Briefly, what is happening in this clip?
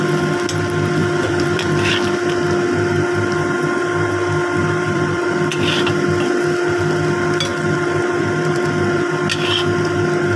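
Tanigue (Spanish mackerel) steaks and shallots frying in oil in a wok: a steady sizzle over a constant motor hum, with occasional short taps and scrapes of a metal spatula against the pan.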